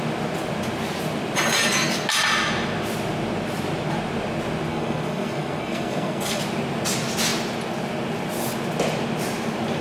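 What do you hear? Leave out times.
Scattered metallic knocks and clinks of steel tubing and bar clamps being handled on a steel welding table, over a steady hum.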